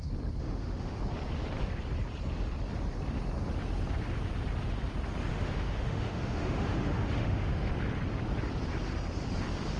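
Car driving on a rough, patched asphalt road: steady low rumble of tyres and engine, with wind noise on the microphone.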